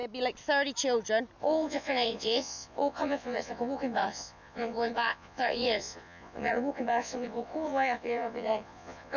Efford Walk One: About the walking bus on Military Road - About the walking bus on Military Road
Plymouth, UK, 14 September 2010